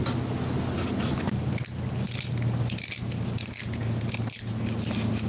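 Ratchet wrench clicking in short, uneven runs as it loosens the 8mm sensor bolt, starting about one and a half seconds in.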